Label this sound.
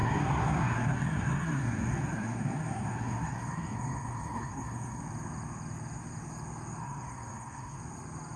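vehicle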